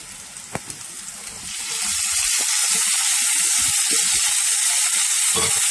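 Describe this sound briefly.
Hot oil in a kadai sizzling softly under frying onions.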